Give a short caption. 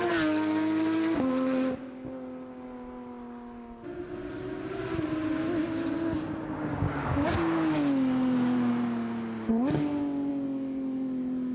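Porsche 911 GT3 RS's 4.0-litre naturally aspirated flat-six through an IPE titanium exhaust, valve open. It is first blipped repeatedly while standing.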